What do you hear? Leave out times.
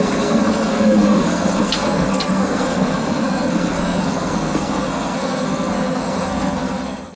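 Engine of an old truck running, heard from inside its cab.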